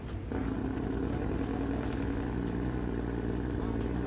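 Inline-six 12.7-litre Detroit Diesel engine of a cabover truck running under way, heard from inside the cab. Its drone steps up in loudness about half a second in and then holds steady.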